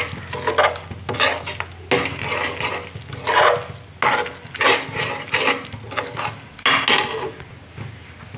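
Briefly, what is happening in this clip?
A spoon scraping and knocking against a metal kadhai in quick, irregular strokes as it stirs a bubbling mixture of melted sugar-candy toys, coconut and ground nuts cooking down into barfi batter.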